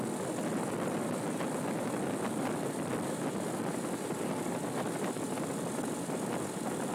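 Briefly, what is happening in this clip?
Steady rush of wind and engine noise from a vehicle moving along a paved road.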